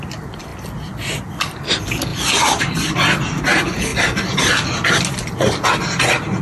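Boxer dog panting in short, irregular puffs while nosing at a water balloon, with one sharper tap a little over two-thirds of the way through.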